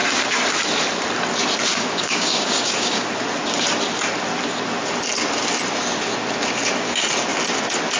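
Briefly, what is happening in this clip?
Fillet knife scraping along the backbone and rib bones of a spring Chinook salmon as the fillet is cut off the bone.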